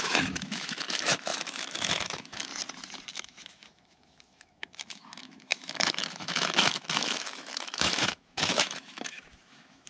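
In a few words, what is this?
torque wrench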